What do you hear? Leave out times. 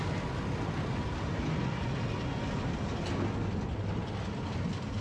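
Tractor-drawn TIM three-row beet harvester working while lifting beet: a steady engine drone with continuous clattering and rattling from the machine.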